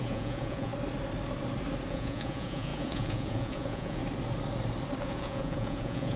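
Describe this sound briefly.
HO scale model camera train running along its track: a steady electric motor whine and rolling wheels, with faint ticks as the wheels pass over rail joints.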